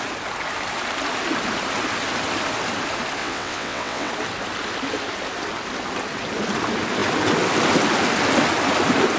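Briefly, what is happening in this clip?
Sea surf breaking and washing over rocks.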